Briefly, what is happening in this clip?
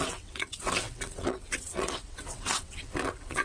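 Close-miked crunching and chewing of chalk in the mouth: dense, irregular crackly crunches throughout.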